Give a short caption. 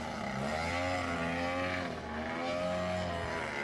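Desert Aircraft DA-170 two-stroke petrol engine of a 40% scale Yak 55 radio-controlled aerobatic plane, running loud with its pitch swinging up and down again and again as the plane flies aerobatics.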